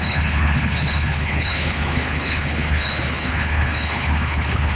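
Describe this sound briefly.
Meadow ambience.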